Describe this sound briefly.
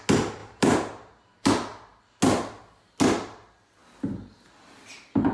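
Hammer driving the nails of wooden carpet tack strip into an OSB subfloor.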